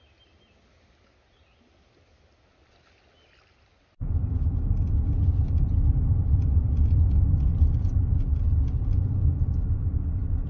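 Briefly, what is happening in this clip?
Steady low rumble of a car driving on a paved road, heard from inside the cabin: engine and tyre noise.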